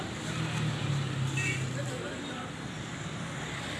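Outdoor roadside noise with background voices; a vehicle engine's low hum swells about half a second in and fades after a couple of seconds as it passes.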